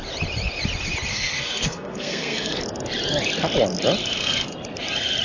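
Spinning reel's drag squealing in stretches as a hooked fish pulls line off the spool, with wind rumbling on the microphone at the start.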